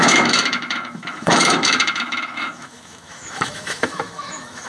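Two hard metal-on-metal blows on a tractor trolley's wheel hub, about a second and a half apart, each ringing and dying away over about a second, while the hub is being worked loose for a bearing change. A small click follows.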